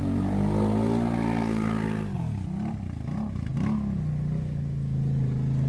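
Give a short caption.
ATV engine revving hard as it ploughs through a deep mud puddle, water and mud spraying.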